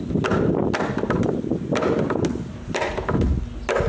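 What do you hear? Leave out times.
Ipu heke, a Hawaiian double-gourd drum, beaten in a hula rhythm.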